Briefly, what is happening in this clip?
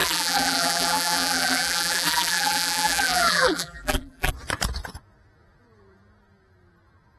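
FPV quadcopter motors whining, the pitch rising and falling with the throttle.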